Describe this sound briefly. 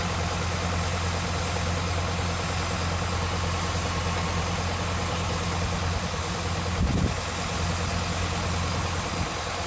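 Mercedes-Benz Unimog road-rail vehicle's diesel engine running steadily as it powers its hydraulic crane.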